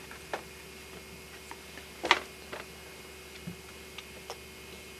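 A few faint, irregular clicks and taps, one louder about two seconds in, over a steady low hum.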